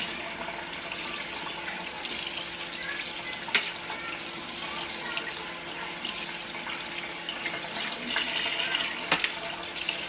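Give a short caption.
Cold water running from a kitchen faucet into a stainless steel sink and splashing over chunks of raw beef being rinsed by hand, with a few knocks.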